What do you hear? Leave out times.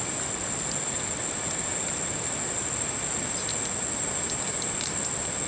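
A pan of water heating over a small wood fire.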